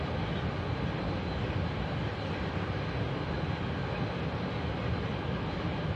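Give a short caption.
A train passing at speed: a steady rolling rumble of wheels on rail, with a faint steady whine above it, easing off slightly as it goes on.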